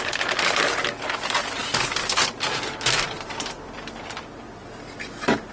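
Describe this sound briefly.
Toy packaging being handled during an unboxing.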